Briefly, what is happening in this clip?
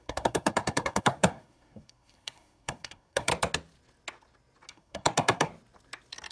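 A hammer tapping a car door check's metal housing on a bench vise, crimping the housing tabs back down. The strikes come in several quick runs of rapid, light taps with short pauses between.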